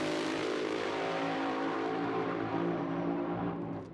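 Drag race car's engine at full throttle, running hard as the car pulls away down the strip, with a steady high engine note that fades out near the end.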